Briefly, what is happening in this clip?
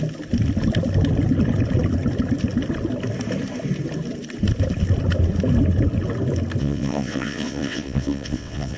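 Scuba diver's exhaled bubbles from the regulator, heard underwater through the camera housing.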